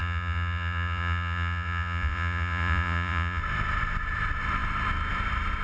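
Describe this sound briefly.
Steady drone of a vehicle cruising at a constant speed, heard from a camera mounted on it: a loud low rumble of engine and road noise with a steady whine above it.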